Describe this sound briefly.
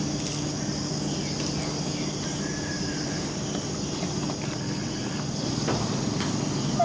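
Steady drone of insects over a low steady hum.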